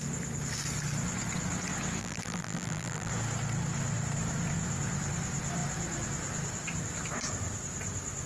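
Cats eating dry kibble from a plastic container: scattered small clicks and crunches, a cluster of them at the start. Under them runs a steady high-pitched whine and a low hum.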